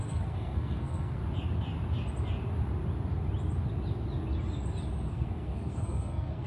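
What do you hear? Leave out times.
Outdoor ambience.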